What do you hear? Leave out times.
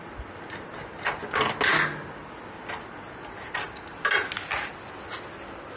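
Screwdriver working a screw on a microwave oven's sheet-metal chassis: irregular runs of light metal clicks and taps.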